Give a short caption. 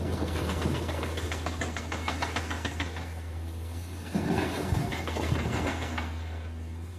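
Komatsu PC200 excavator's diesel engine running steadily under hydraulic load as it digs, with a few sharp knocks of rock against the bucket.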